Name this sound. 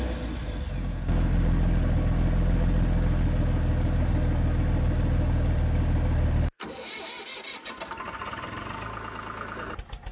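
engine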